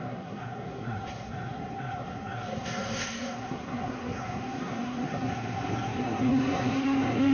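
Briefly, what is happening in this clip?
Level-crossing warning bell ringing steadily as an electric locomotive hauling Chu-Kuang passenger cars passes, with a hum rising in pitch as it approaches and the cars rumbling and clattering over the rails.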